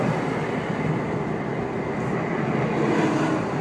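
Steady road noise from a car driving along the freeway: tyres on the pavement and wind.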